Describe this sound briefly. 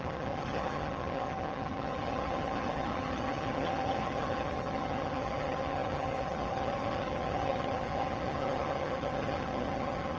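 Steady machinery hum of the container ship COSCO Harmony passing close by, several held tones over an even rushing noise, growing slightly louder as the ship goes past.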